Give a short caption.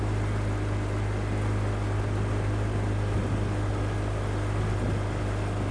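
Motorboat engine running steadily at cruising speed, a constant low drone, with water rushing and spraying along the hull.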